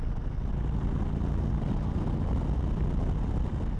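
2019 Indian Chieftain Dark Horse's Thunder Stroke 111 V-twin engine running steadily at road speed, with wind rush over the bike.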